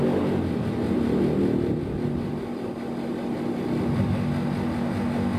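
Steady machine hum: a low drone with one steady tone, running without change and with no speech over it.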